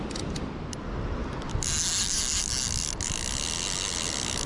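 Shimano TLD 25 overhead reel ticking in scattered clicks. About two seconds in, the clicks run together into a steady high buzz as line is pulled off against the drag by a hooked tuna.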